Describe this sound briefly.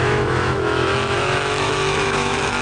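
Diesel pickup truck engine working hard under load as it drags a weighted pulling sled.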